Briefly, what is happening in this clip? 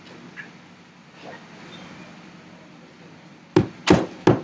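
Several sharp knocks or bumps over a low steady hum.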